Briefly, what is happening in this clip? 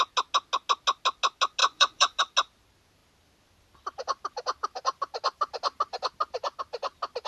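Chukar partridge calling.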